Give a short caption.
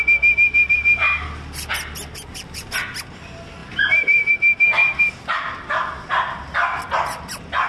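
Cocker spaniel puppies whining and yipping.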